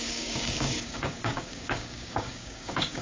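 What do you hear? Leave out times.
Smoked pancetta and onion sizzling steadily in a frying pan.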